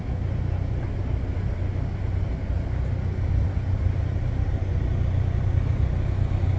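Steady low rumble of road traffic on a city street, getting slightly louder toward the end.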